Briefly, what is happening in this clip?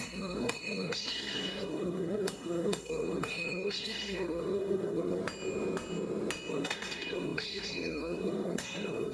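Hand hammer striking red-hot coil-spring steel on an anvil to straighten it.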